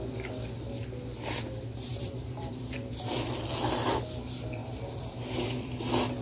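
Instant shoyu ramen noodles being slurped in a few short noisy bursts, the longest about halfway through.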